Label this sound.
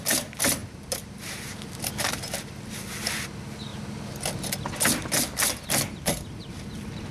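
nail gun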